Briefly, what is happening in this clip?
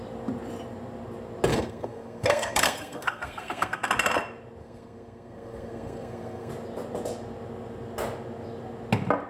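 Kitchenware being handled on a countertop: scattered knocks and short bursts of clatter over a steady background hum.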